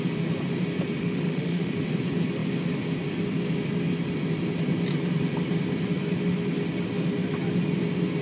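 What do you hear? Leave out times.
Steady cabin noise inside an Airbus A320 on approach: a constant low hum of jet engines and airflow, with a few held tones over it.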